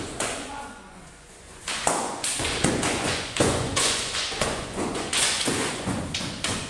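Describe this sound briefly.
Weapon-sparring strikes: irregular, rapid thuds and taps as practice weapons hit padded armour and each other, with feet moving on foam mats.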